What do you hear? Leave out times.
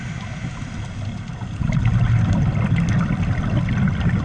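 Scuba diver breathing through a regulator underwater.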